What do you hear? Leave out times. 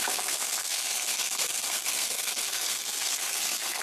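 Flour-coated butterfish fillets sizzling steadily in hot oil in a frying pan, with occasional light clicks of metal spoons against the pan as the fried fillets are lifted out.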